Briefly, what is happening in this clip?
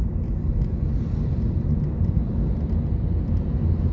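Road traffic heard from a moving motorcycle: a steady low rumble of engines and road noise, with passing cars and motorbikes.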